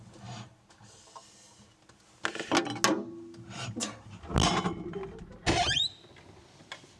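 Someone rummaging in a refrigerator and lifting out a glass jar: three short clusters of knocks and rattles, about a second or more apart, as jars and bottles are shifted on the shelves.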